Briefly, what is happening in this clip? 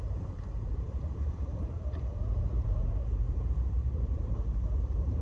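Fishing ferry's engine running with a deep, steady rumble as the boat holds its bow against the rocks.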